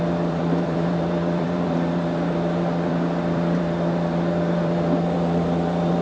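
Steady low mechanical hum at one unchanging pitch, with a rushing noise over it.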